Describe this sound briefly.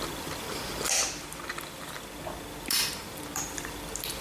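Close-miked chewing of pasta and salad, with about four sharp clicks of a metal fork against the plate.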